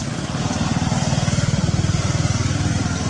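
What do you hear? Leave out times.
A motor vehicle engine passing at a distance.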